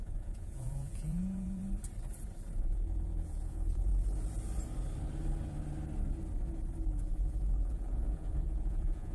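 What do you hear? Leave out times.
Engine and road noise of a car driving slowly, heard from inside the cabin as a steady low rumble.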